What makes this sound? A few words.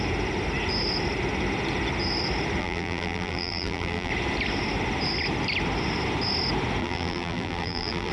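insect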